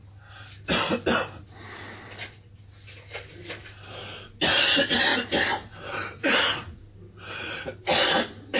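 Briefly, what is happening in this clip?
A person coughing again and again in short bouts.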